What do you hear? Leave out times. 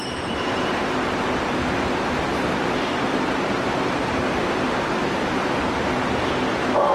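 An altar bell rings continuously at the elevation of the chalice during the consecration.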